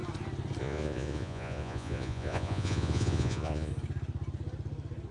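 A vehicle engine running with a fast, even throb, louder for about a second around the middle, while people talk nearby.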